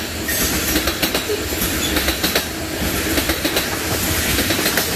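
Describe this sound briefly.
Norfolk Southern freight train rolling past close by.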